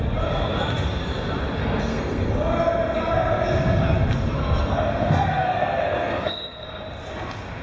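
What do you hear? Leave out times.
Echoing gymnasium noise: many voices talking and calling over one another across a large hall, with balls bouncing and knocking on a hardwood floor.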